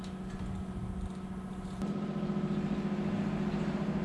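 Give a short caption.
Steady droning hum of a running motor or engine.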